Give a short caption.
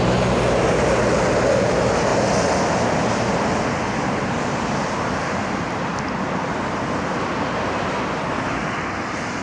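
Lorries and cars driving round a roundabout.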